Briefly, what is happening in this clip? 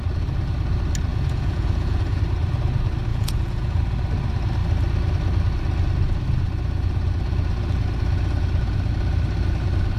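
Diesel engine of an Isuzu PJ-LV234N1 city bus, heard from inside the passenger cabin as the bus runs.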